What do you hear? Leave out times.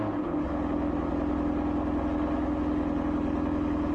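Ford Mustang engine being started.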